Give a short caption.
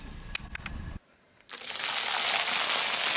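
Walnut shells cracking under a car tyre, a run of sharp cracks and snaps. After a short gap, popcorn is crushed under the tyre.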